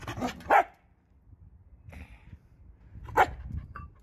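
Jindo dog barking: two quick barks in the first second and one more about three seconds later.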